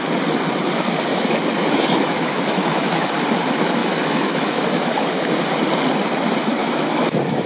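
Small creek rushing steadily over rocks in shallow riffles, a continuous even rush of water.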